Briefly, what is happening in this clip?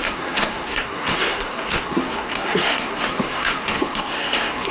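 Fingertips dabbing and tapping wet paint onto a painting surface.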